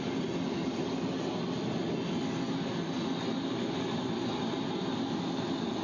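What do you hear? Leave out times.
Handheld gas blowtorch burning with a loud, steady hiss as its flame singes a plucked chicken's skin.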